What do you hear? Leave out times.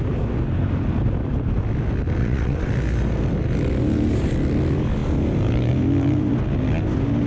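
Dirt bike engines running hard, the revs rising and falling again and again as the throttle opens and closes.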